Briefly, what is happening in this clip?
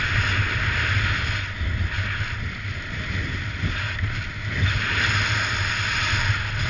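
Skis hissing and scraping over packed, tracked snow on a downhill run, swelling and fading with each turn, over a steady low rumble of wind on a GoPro.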